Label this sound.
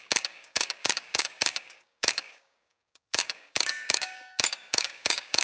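rifle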